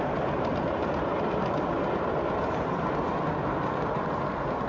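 Steady hubbub of a busy exhibition hall, with large-scale model trains rolling along the layout's track.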